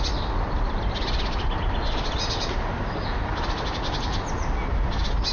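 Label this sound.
crow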